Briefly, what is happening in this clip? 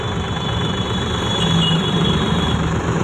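Mahindra 275 DI TU tractor's three-cylinder diesel engine running steadily.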